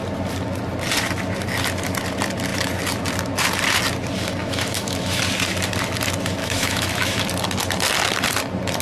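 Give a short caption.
Small clear plastic zip bags of diamond-painting drills crinkling as they are handled, in a few short bursts.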